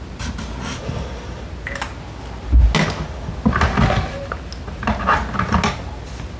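Felt-tip marker scratching faintly on paper, then a sharp knock about two and a half seconds in as the marker is set down on the table, followed by a run of light plastic clicks and rattles as markers are picked through in their box.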